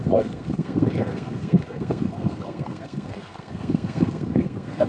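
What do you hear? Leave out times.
Wind buffeting the microphone aboard a small sailboat under sail, with water washing past the hull and short knocks.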